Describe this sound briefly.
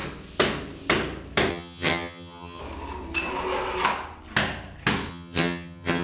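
Steel spatula spreading acrylic putty over a tiled wall, clacking against the surface with each stroke.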